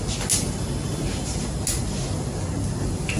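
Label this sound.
mustard seeds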